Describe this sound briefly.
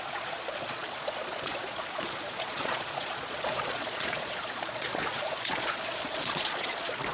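Small rocky mountain stream trickling and flowing over stones, a steady rush of water.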